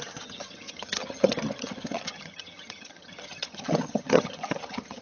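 Small metal screws and parts clicking and rattling against a plastic organizer tray as they are picked through and sorted by hand, in scattered, irregular light clicks.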